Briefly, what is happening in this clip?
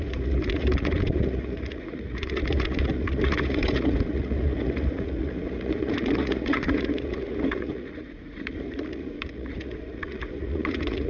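Mountain bike riding fast down a bumpy dirt trail: a steady rumble of wind buffeting the microphone, with the bike's chain and frame rattling and clattering over the bumps.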